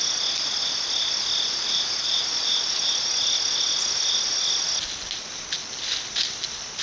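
Insect trilling steadily at a high pitch for about five seconds, then stopping abruptly, followed by several light, sharp clicks.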